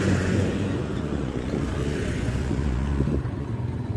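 Motorcycle engine running steadily, with wind rushing over the microphone of a moving motorbike.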